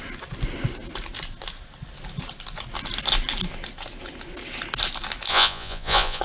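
Trading card pack wrapper torn open and crinkled by gloved hands: irregular short rustles, loudest in the second half.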